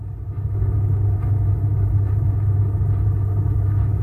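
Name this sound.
hum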